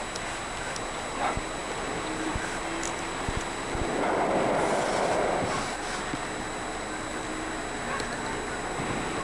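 Rushing roar of a hot air balloon's propane burner firing, one blast of about a second and a half near the middle and another short one at the end, over a steady outdoor hiss.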